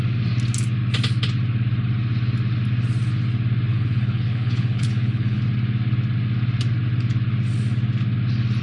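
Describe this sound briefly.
A steady low hum of room noise, with scattered faint clicks and a short rustle of small plastic model parts and wire leads being handled.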